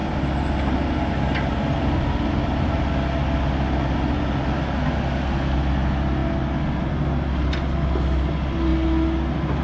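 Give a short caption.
Volvo ECR88D compact excavator's Volvo D2.6H diesel engine running steadily while the boom and arm move under hydraulic power.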